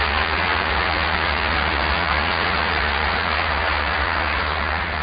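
Audience applauding, a dense steady clapping that slowly dies down near the end.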